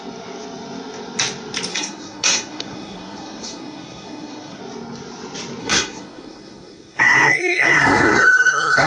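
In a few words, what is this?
vinyl record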